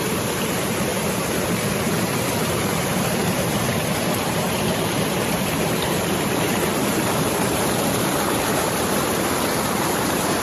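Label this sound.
river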